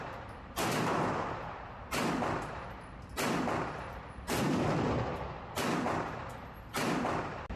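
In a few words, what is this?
rifle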